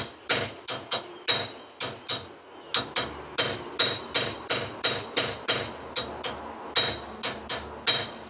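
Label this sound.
hammer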